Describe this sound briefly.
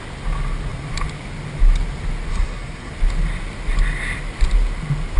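KTM 530 off-road motorcycle rolling slowly over a rough gravel track: irregular dull low thumps from the engine and bike, with scattered sharp clicks and knocks.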